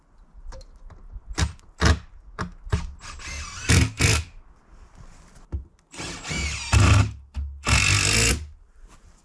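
Cordless drill driving screws into the wooden table's legs in three short whirring bursts, after a few sharp knocks of wood being handled.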